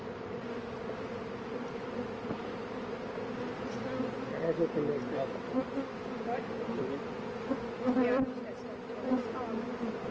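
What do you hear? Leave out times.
Honeybees buzzing around an opened hive.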